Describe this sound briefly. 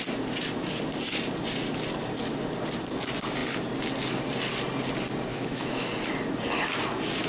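Fingers pressing graham cracker crumbs into a disposable aluminium foil pie pan.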